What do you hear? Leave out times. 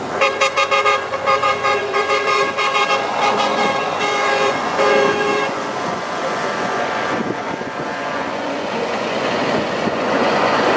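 Truck air horns sounding.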